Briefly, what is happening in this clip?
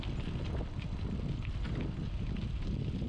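Wind buffeting the microphone of a camera on a moving bicycle, a steady rumbling roar, with faint scattered clicks from the tyres rolling over the rail-trail surface.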